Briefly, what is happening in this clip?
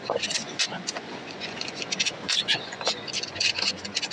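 Irregular metallic clicks and clinks as the crankcase bolts of a Yamaha TZR 125 engine are undone with a screwdriver and the steel bolts are pulled from the aluminium cases and handled.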